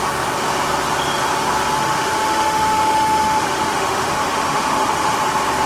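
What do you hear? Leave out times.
Chevalier CG-1440A universal cylindrical grinder running its automatic reciprocating grinding cycle, the table traversing back and forth.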